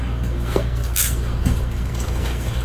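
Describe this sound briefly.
Hands tearing open a cardboard trading-card blaster box and handling its packs: irregular crinkling and rustling with sharp crackles.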